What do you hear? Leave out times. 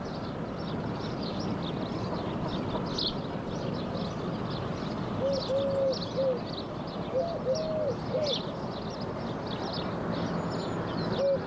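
Outdoor birdsong.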